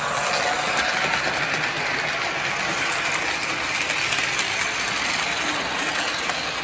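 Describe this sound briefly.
HO-scale model freight train running on the layout track.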